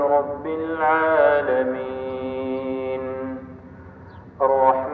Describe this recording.
Appel à la prière de 18h21 - Mosquée Asker South - Askar - Bahrain